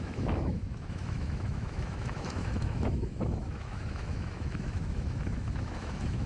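Heavy wind noise buffeting the camera microphone as a Cube Stereo mountain bike speeds down a loose gravel trail, mixed with tyre and frame rattle over the stones and a few sharp knocks from bumps, about half a second in, around the middle and near the end.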